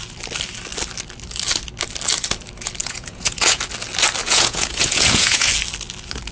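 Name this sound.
card pack wrapper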